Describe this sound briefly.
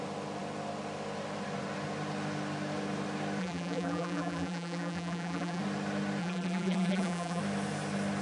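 BEKO WMB 51441 front-loading washing machine running mid-cycle.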